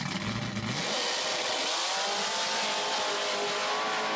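Fox-body Ford Mustang drag car's supercharged 363 cubic-inch V8 revving at the starting line, then launching at full throttle about a second in on a test pass. It pulls hard down the strip, its engine pitch climbing steadily.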